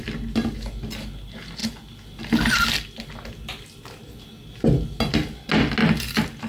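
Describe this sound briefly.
Kitchen utensils clicking and clattering against a stainless steel cooking pot: a few light clicks.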